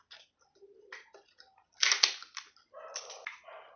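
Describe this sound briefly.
Close-miked chewing of a mouthful of rice and dal eaten by hand: a run of irregular wet mouth clicks and chews.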